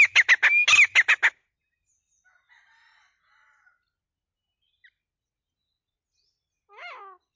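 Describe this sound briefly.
Grey francolin calling. A few short, separate call notes come first.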